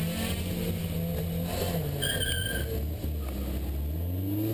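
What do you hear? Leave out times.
1979 Volkswagen Golf GTI's four-cylinder engine, heard from inside the car, revved up and down in several short blips while creeping forward.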